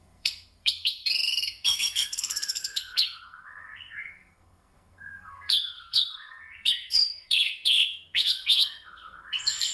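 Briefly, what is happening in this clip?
Orange-headed thrush singing loudly and freely.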